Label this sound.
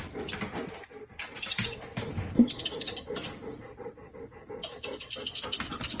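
dog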